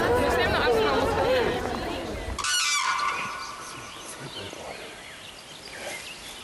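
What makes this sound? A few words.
bird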